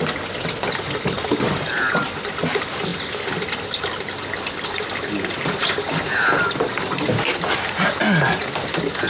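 Outdoor ambience of water trickling and lapping, with a few short, high, falling bird chirps and some light knocks.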